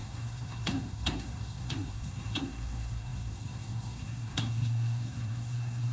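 Sliced shallots frying in oil in a nonstick pan, a fine sizzle, with wooden chopsticks clicking against the pan half a dozen times as they turn the shallots, which are browning toward golden. A steady low hum runs underneath.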